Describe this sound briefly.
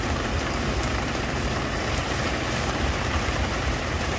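Steady rain falling on a wet stone and plant leaves: an even hiss of drops, with a low rumble underneath.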